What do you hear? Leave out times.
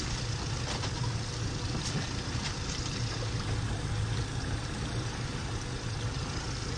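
Honda 90 hp four-stroke outboard motor running at a steady low trolling speed, a constant low hum, with a few short knocks and taps over it.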